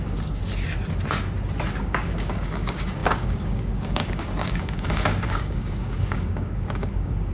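Glossy paper catalog being opened and its pages handled: paper rustling with several sharp crackles, over a steady low hum.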